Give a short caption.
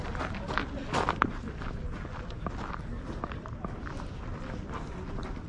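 Footsteps crunching on a gravel path while walking, irregular clicks over a steady low rumble, with indistinct voices of people around.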